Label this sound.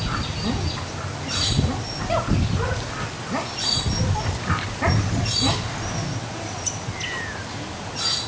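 bird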